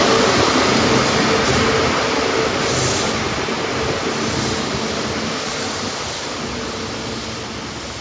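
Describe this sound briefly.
GWR High Speed Train (InterCity 125) with Class 43 diesel power cars passing through at speed.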